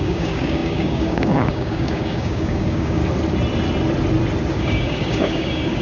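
Chicken pieces frying in shallow oil on a large flat iron pan, a steady sizzle, with the metal spatula now and then scraping the pan. Street traffic runs behind it, with a high buzzing tone from about three and a half seconds in.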